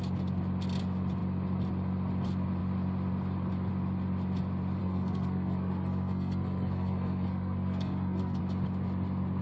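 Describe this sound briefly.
Mazda RX-7's naturally aspirated 13B twin-rotor rotary engine at a steady cruise through headers and straight pipes, heard from inside the cabin: an even, unchanging low drone. A few light clicks are scattered through it.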